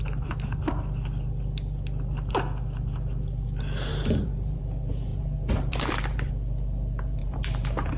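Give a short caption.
Groceries set down one by one on a stone countertop: sharp knocks and clatters of a plastic rotisserie-chicken tub and vegetables, with brief crinkles of plastic packaging. A steady low hum lies underneath.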